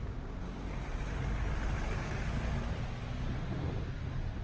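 Pickup truck overtaking close by, its engine and tyre noise swelling to a peak about two seconds in and then easing, over a steady low engine drone.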